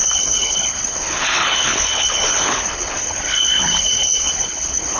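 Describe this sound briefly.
A steady, high-pitched chorus of insects.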